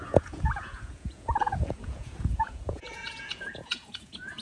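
Domestic turkeys and other farmyard poultry calling: a few short, separate calls, then a busier run of repeated calls from about three seconds in.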